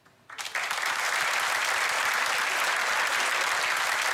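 Audience applauding, starting suddenly about half a second in and holding steady and loud.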